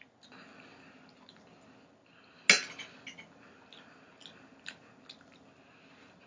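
Fork clinking and scraping on a plate, with one sharp clink about two and a half seconds in followed by several lighter taps, and faint chewing.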